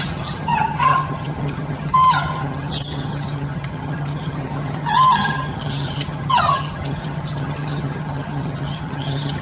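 Baby monkeys giving short, high calls, each a quick bend in pitch, about five of them spaced unevenly, over a steady low background hum.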